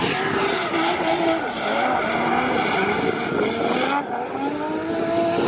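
Drift car engine revving up and down through a slide, its pitch rising and falling repeatedly over the hiss of spinning tyres; the sound changes abruptly about four seconds in.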